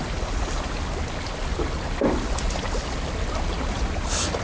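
Steady quiet river ambience: flowing water with a low wind rumble, a soft knock about two seconds in and a brief hiss near the end.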